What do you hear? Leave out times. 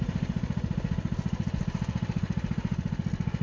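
Rental go-kart's small engine running under the driver's seat as the kart is driven at speed.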